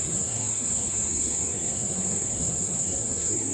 Santa Isabel, Carepa, Antioquia, Colombia - Tilapias restaurant
Night wild sounds in a restaurant outside Carepa
Zoom H2n XY
12 December 2014, ~22:00